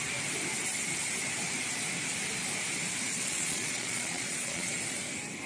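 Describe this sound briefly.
Stainless steel fruit and vegetable bubble washing machine running: water churning and bubbling in the tank under air agitation, with spray bars showering the apples.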